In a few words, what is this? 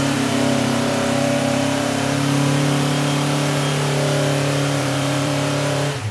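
car engine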